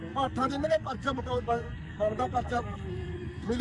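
A man speaking, with a steady low rumble underneath.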